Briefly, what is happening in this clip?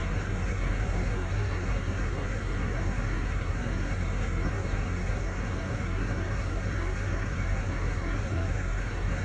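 Caterpillar tracked excavator's diesel engine running steadily at idle with a low, even hum.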